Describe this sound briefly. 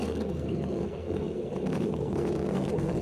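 Inside the cabin of a Cirrus light aircraft landing: the piston engine runs steadily at low throttle.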